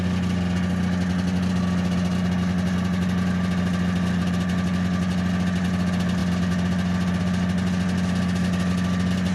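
1976 John Deere Liquidator 340 snowmobile's two-stroke engine idling steadily, without change in pitch.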